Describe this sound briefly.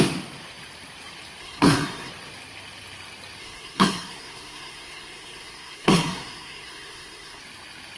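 Ditch axe chopping into the trunk of a large standing dead tree.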